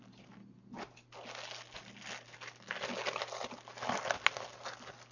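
Clear plastic packaging bag crinkling and rustling as a t-shirt is handled inside it, starting about half a second in, with one sharp click partway through.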